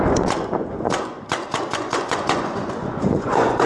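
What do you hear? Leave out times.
Paintball markers firing.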